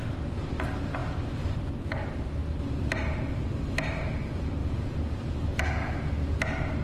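A chef's knife cutting strawberries on a wooden cutting board: about nine sharp knocks of the blade meeting the board at an uneven pace, over a steady low background hum.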